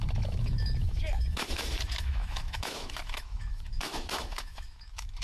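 Two shotgun shots fired at a flushed pheasant, about two and a half seconds apart.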